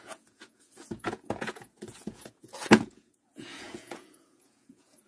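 Cardboard drone box being handled: a string of taps, knocks and rustles, with one sharp knock about two and a half seconds in as it is set down on the silicone work mat.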